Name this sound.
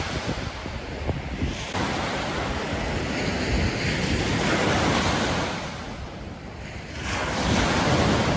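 waves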